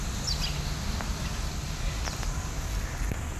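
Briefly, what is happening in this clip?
Small birds chirping faintly in the background, short high calls scattered through, over a low outdoor rumble.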